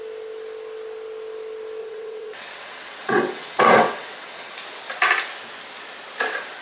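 A steady held tone cuts off about two and a half seconds in. After it come hands shaping stiff wreath wire over a wooden table: a few short rustles and knocks, the loudest about four seconds in.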